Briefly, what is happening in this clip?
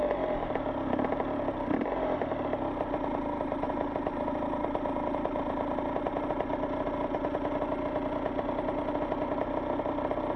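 Yamaha YZ85 dirt bike's two-stroke single-cylinder engine.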